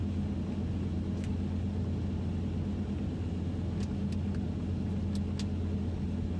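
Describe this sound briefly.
Steady in-cabin road noise of a car cruising at highway speed: a low, even rumble of tyres and engine, with a few light clicks scattered through it.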